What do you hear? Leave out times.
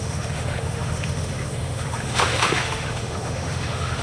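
Shallow field-canal stream flowing and trickling steadily.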